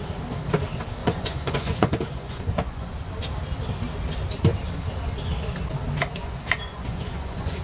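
Repeated sharp snaps of yardlong beans being broken by hand, then a wooden cutting board set down with a knock and a knife cutting eggplant on it, over a steady low hum.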